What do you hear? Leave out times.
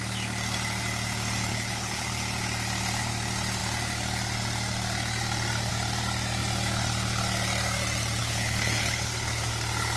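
Swaraj 735 FE tractor's three-cylinder diesel engine running steadily as it works a flooded paddy field on cage wheels, churning water and mud.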